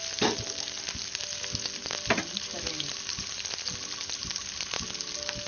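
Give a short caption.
Tempering of onion, mustard seeds, black gram and curry leaves sizzling in hot oil in a kadai, with occasional clicks and scrapes as it is stirred.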